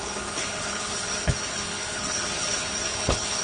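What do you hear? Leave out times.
A steady buzzing hum made of several held tones, broken by four sharp thuds spread through it.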